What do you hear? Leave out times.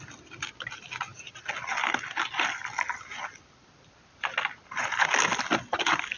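Dry fallen leaves crackling and rustling in short bursts as a hand works through the leaf litter and pulls up a wild mushroom.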